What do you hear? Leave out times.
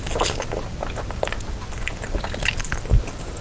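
A person eating curried chicken drumstick and rice by hand: biting and chewing, with many short, irregular mouth clicks and smacks.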